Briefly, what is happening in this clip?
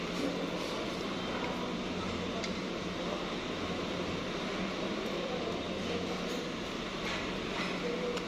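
Restaurant room noise: a steady hum of air conditioning under faint background chatter, with a few sharp clicks and clinks.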